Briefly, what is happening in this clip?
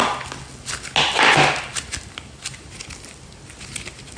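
Sticky slime pressed and pulled by hand, popping sharply: a few single pops.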